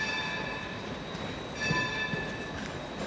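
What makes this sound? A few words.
locomotive bell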